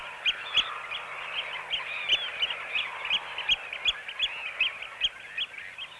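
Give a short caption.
A large flock of shorebirds calling all at once.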